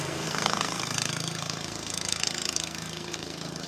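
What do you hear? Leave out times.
A motor drones steadily.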